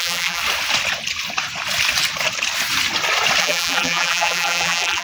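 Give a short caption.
Cattle hooves sloshing and splashing through shallow muddy water, an irregular run of wet steps over a continuous watery noise.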